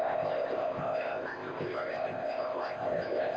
Khong dance dinner in Old culture center, Chiang Mai; 26, Jan, 2010